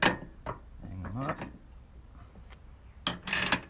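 Metal clinks and knocks as steel bracket plates from a Correct Track alignment kit are handled and fitted against a trailer's leaf-spring hanger. There are a few sharp clicks near the start, a brief low rising sound about a second in, and a cluster of clinks near the end.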